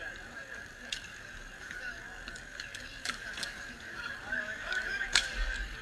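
Ball hockey sticks clacking irregularly against the ball, the floor and each other, with the sharpest clack about five seconds in.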